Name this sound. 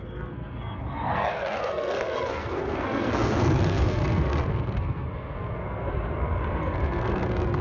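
jet aircraft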